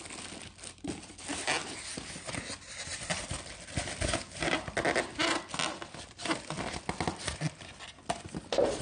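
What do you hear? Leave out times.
Plastic and cardboard packaging being handled while unboxed, crinkling and rustling irregularly.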